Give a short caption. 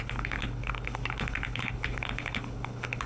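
Continuous fast typing on an OwLab Jelly Epoch 75% custom mechanical keyboard with lubed C3 Equalz Tangerine linear switches, a polycarbonate plate and PBT keycaps: a dense stream of key clacks.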